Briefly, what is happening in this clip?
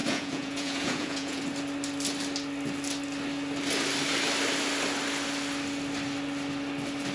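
Concrete being spread and levelled by hand: scraping of a rake and tamp through wet concrete, with knocks from wheelbarrows on boards, over a steady mechanical hum.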